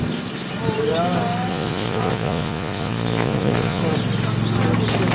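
Hoofbeats of a ridden horse moving on sand arena footing, with indistinct voices talking and a steady low hum underneath.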